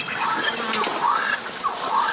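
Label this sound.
birds and insects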